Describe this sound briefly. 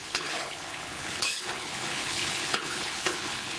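Pork belly and chicken pieces sizzling in oil in a wok, stir-fried over low heat.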